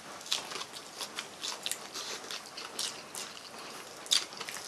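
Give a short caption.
Close-miked eating.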